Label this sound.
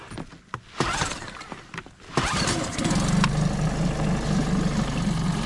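outboard motor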